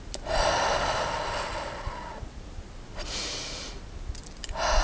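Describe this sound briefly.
Heavy, audible human breathing.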